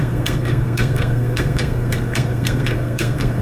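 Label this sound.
computer keyboard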